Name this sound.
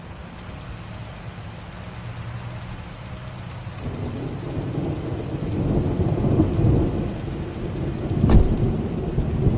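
thunderstorm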